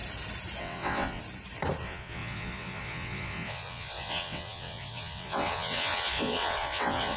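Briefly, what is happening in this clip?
Sliced pork sizzling as it browns in coconut oil in a stainless steel sauté pan, stirred with a spoon that clicks and scrapes against the pan.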